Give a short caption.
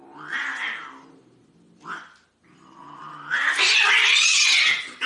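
A cat yowling.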